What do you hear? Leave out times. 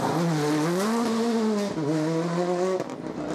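Rally cars driven hard through a bend one after another, among them a modern Renault Clio and a historic Opel Kadett coupé. Each engine revs up and down many times as the car accelerates, lifts and changes gear, with sudden jumps from one car to the next.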